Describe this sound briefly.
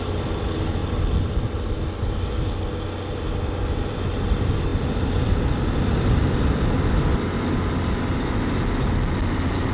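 Caterpillar 3412 V12 diesel engine of an 890 hp repowered four-wheel-drive tractor running steadily, a deep drone with a thin high whine above it.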